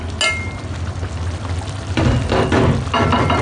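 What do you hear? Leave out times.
Roasted duck pieces frying with red curry paste in a pan.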